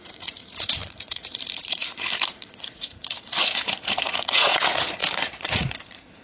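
Foil wrapper of a Pokémon trading card booster pack crinkling as it is handled and torn open, in several short bursts of rustling and tearing, the loudest about three and a half to four and a half seconds in.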